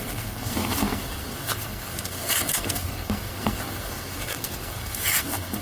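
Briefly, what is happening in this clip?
Dry sponge's scouring pad torn apart by hand into small tufts: a dozen or so short, crisp rips at irregular intervals, with faint rustling of the fibres between them.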